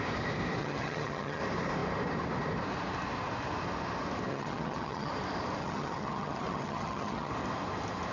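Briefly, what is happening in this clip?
ICF passenger coach running at about 128 km/h, heard from its open doorway: steady rushing wind and rail noise, with the wheels clattering over the track.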